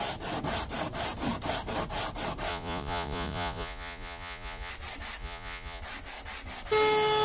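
A block of wood rubbed back and forth by hand over sandpaper laid on a flat board, in even strokes of about four a second, softer after about halfway. Near the end a DeWalt benchtop thickness planer takes over, running with a loud steady whine.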